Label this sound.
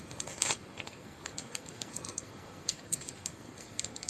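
battery cells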